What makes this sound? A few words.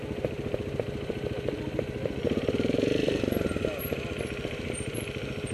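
motorcycle engine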